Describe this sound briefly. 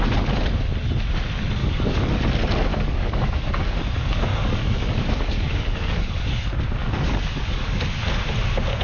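Wind rushing over the microphone of a camera riding on a mountain bike down a rocky dirt trail.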